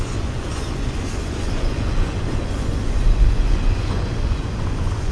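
Freight train rolling past, a steady low rumble of wheels and cars on the rails.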